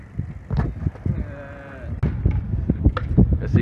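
Stunt scooter rolling on skatepark concrete, with scattered knocks and clacks from the wheels and deck. Voices call out in the background, most clearly near the end.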